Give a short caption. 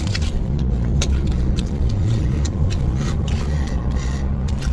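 Aluminium foil wrapper crinkling and rustling in quick irregular bursts as a burger is unwrapped, over a steady low car-cabin hum.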